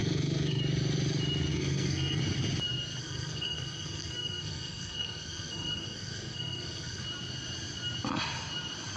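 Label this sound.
engine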